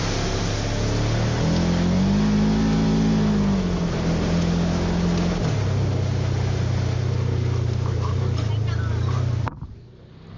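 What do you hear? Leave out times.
Polaris RZR side-by-side engine running on a trail.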